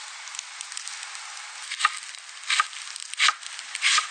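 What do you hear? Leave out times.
Kitchen knife slicing an onion on a wooden board.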